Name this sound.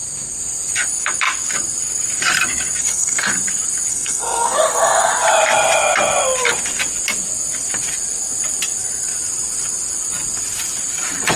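rooster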